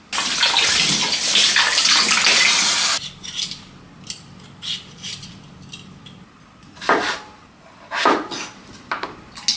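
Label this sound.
knife chopping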